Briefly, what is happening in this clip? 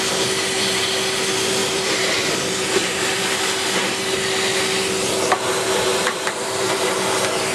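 Vacuum cleaner running with a steady motor whine, its hose nozzle sucking up dust and scraping over the cabinet floor with irregular rustles and clicks.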